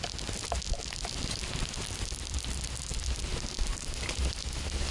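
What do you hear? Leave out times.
A wooden pestle pounding in a wooden mortar.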